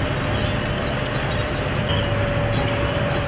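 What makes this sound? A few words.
machinery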